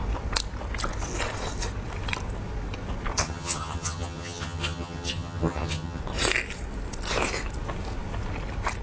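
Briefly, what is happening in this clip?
Close-miked biting and wet chewing of braised pork large intestine: a run of irregular soft, sticky mouth clicks and smacks, with a few louder wet bites.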